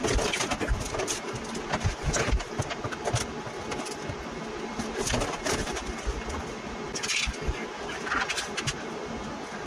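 Scattered light knocks, clicks and rustles as a mini split indoor unit and its metal backing plate are handled and pressed against a masonry wall. The loudest knocks come just after the start, about two and a half seconds in and about five seconds in.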